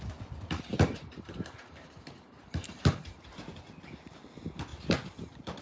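A football kicked and rebounding off a wall: about four sharp thuds spaced a second or two apart, with fainter touches of the ball between.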